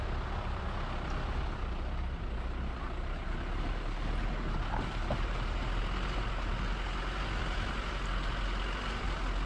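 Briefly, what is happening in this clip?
A jeep driving along a rough gravel mountain road: a steady rumble of engine and tyres on gravel.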